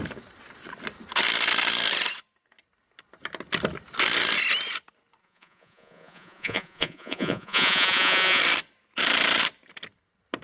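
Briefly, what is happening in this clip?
Cordless DeWalt drill spinning a socket on a UTV wheel's lug nuts, in five short bursts with metal clicks and taps between them as the socket is moved from nut to nut.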